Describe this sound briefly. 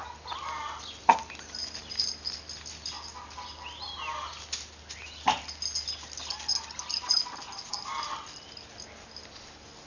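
Domestic hens clucking quietly on and off, with a few sharp clicks or knocks scattered through.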